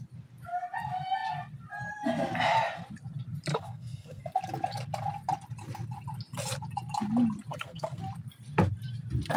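Short animal calls at a few points, among scattered small clicks and knocks.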